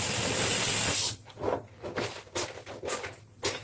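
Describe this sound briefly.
Soapy clothes being scrubbed by hand in a basin: many short, irregular rubbing strokes of wet fabric.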